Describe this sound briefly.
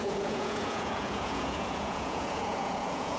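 SNCF BB 22200 electric locomotive sounding two short horn blasts.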